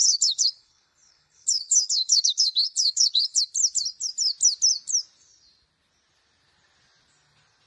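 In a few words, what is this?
white-eye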